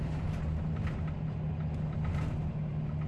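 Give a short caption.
Scania L94UB bus running on the road, heard from on board: a steady low engine hum whose pitch rises and falls slowly as it pulls away and changes speed. Short knocks and rattles come through at irregular intervals.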